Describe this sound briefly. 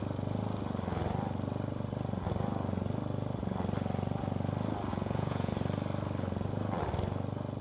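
Petrol walk-behind lawn mower engine running steadily under load while cutting long grass.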